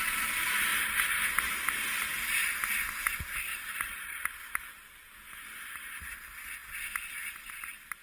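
Skis sliding and scraping over groomed snow: a steady swishing hiss with scattered small clicks and a low rumble, gradually getting quieter.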